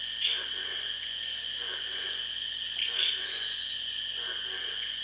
Koforidua, Ghana - Suburban Ghana Soundscapes 5: the Pond
A part of field recordings for soundscape ecology research and exhibition.
Rhythms and variations of vocal intensities of species in sound. Hum in sound comes from high tension cables running near the pond.
Recording format: Binaural.
Recording gear: Soundman OKM II into ZOOM F4.
Date: 22.04.2022.
Time: Between 00 and 5 AM.